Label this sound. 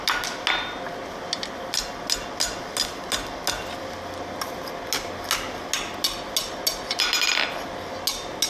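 hammer on anvil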